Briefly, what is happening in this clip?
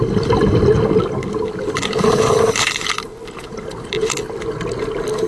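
Scuba divers breathing through their regulators underwater.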